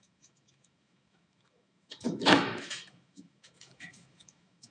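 Fabric-wrapped embroidery hoop being taken apart: a loud rustling scrape about two seconds in as the inner ring and stretched fabric pull out of the outer ring, followed by light taps and rustles as the rings are handled.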